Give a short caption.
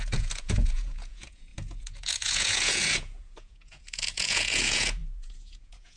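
Velcro strips being ripped apart with a crisp, crackly tearing sound.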